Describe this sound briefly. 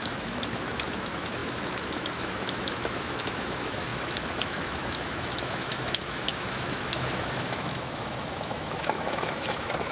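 Rain falling steadily onto the ground and trees: a dense, even hiss dotted with many sharp little drop impacts.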